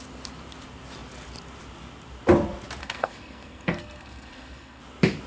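Three heavy footsteps thudding about a second and a half apart, climbing a travel trailer's folding metal entry steps into the trailer, with a few light clicks and knocks between them.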